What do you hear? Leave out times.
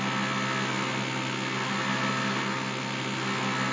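Log lathe running, its spinning notching/smoothing cutter head shaving a rotating log: a steady machine drone under the hiss of cutting wood.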